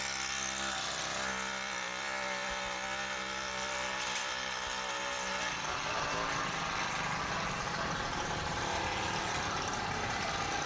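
Small motorized-bicycle kit engine running as the bike rides off, a steady engine note that turns rougher and less even about six seconds in.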